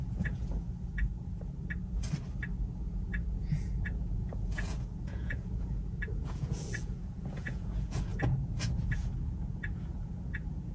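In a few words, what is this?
turn signal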